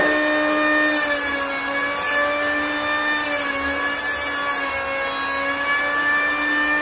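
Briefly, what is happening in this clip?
Steady whine of a motor-driven workshop machine running, holding one pitch with a slight waver.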